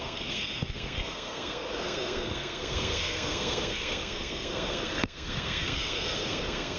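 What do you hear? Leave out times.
Steady rush of freefall wind buffeting a helmet-mounted camera's microphone.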